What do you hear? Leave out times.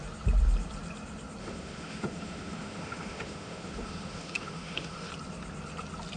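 Small irregular splashes and trickling water around a slowly moving kayak.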